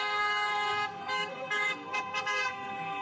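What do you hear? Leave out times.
Car horns honking.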